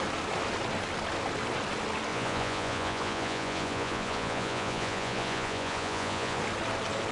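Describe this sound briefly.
Waterfall cascading in a steady, even rush of falling water.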